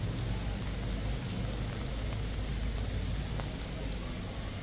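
Steady rain falling on wet stone paving, with a low rumble underneath.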